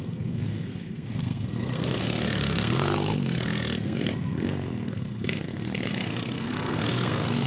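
125cc pit bike engines revving and running hard on a motocross track, the pitch rising and falling with the throttle. The sound cuts off abruptly near the end.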